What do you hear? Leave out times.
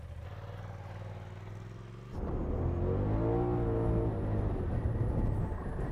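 Polaris RZR Turbo S side-by-side's turbocharged twin-cylinder engine revving hard as it is driven around a dirt track. The pitch climbs and falls again and again.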